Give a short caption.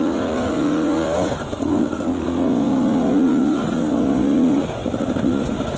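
Enduro dirt bike engine revving up and down over and over as the throttle is worked on a rough, rocky climb.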